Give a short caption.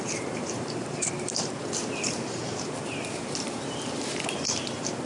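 Raccoon crunching and chewing potato chips.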